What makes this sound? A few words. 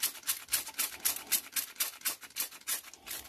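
scrubbing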